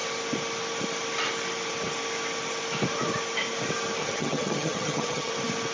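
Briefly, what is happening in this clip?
A steady machine hum with one constant tone, under scattered light taps and knocks as a steel ruler, a square and a pencil are set down and worked on wooden beams.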